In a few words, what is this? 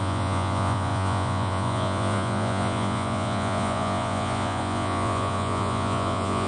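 truck engine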